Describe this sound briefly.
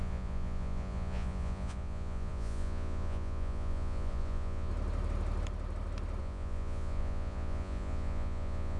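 Diesel engine of a Hino tow truck droning steadily, heard from inside the cab while driving.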